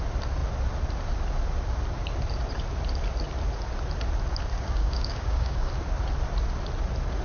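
Small wet, sticky clicks of fingers handling sauce-soaked raw salmon slices and shredded vegetables close to the microphone, over a steady low rumble.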